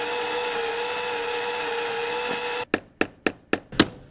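Power drill running steadily as it drills out the center of a stripped Torx bolt head, stopping abruptly near three seconds in. A quick series of about six sharp hammer strikes follows.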